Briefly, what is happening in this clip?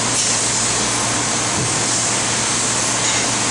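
TRUMPF laser cutting machine running while cutting sheet metal: a steady hum under a hiss of cutting gas.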